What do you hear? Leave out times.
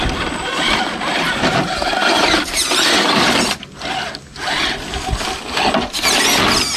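Element Enduro Trailwalker RC crawler's electric motor and geared drivetrain whining in uneven bursts as the throttle is worked, with short knocks and scrapes from the truck crawling over rock.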